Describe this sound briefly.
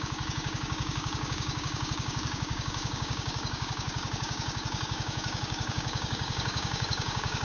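Small single-cylinder diesel engine running steadily with a fast, even chugging as it drives an irrigation pump, over the rush of water gushing from the pump's outlet pipe into the ditch.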